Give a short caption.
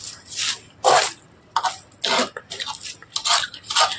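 Close-miked eating of spicy Maggi instant noodles.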